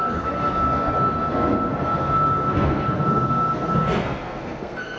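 A door-closing warning tone sounds steadily for about four seconds while the doors of a Sapporo Namboku Line subway train and the platform screen doors shut, over the low rumble of the train standing at the platform. A second, higher tone starts near the end.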